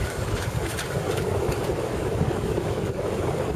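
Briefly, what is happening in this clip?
Steady rush of wind buffeting the camera's microphone on a fast downhill bicycle ride.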